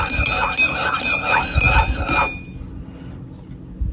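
Metal teaspoon stirring tea in a ceramic mug, clinking against the mug's sides about four times a second with a light ring. The stirring stops about halfway through.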